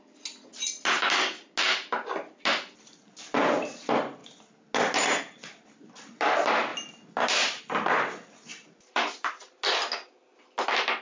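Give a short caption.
Rusty cast-iron castings and steel rods and pipes of a disassembled chisel mortiser being set down one after another on a wooden workbench.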